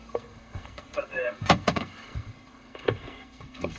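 Steady hum inside a Yak-40 airliner's cabin, with a brief voice just past a second in. Two sharp knocks follow close together near the middle, and another comes just before the end.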